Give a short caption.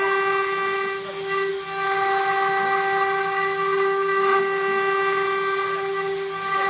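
CNC router spindle running with a steady high whine while its cutter mills a shallow pocket in a metal plate, with the rough hiss of the cut underneath.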